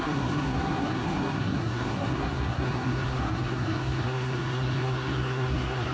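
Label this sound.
diesel engine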